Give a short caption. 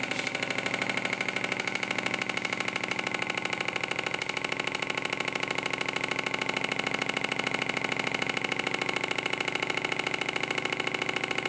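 Small model Stirling hot-air engine with two finned cylinders: a few light knocks.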